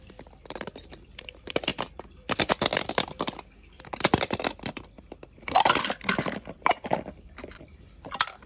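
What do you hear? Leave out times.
Water splashing and trickling.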